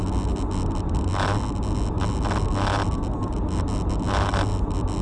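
Steady road and engine noise of a car driving on a snowy highway, heard from inside the cabin: a heavy low rumble with a brief hiss about every second and a half and scattered light ticks.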